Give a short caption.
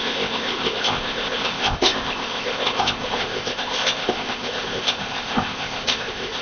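A motorhome's gasoline engine being cranked over by the starter without catching.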